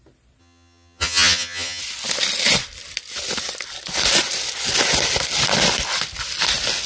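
A yellow padded bubble mailer being ripped open by hand: paper tearing and crinkling that starts about half a second in and runs on, with several sharp louder rips.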